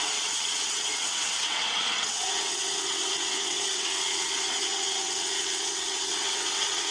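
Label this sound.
sewing machine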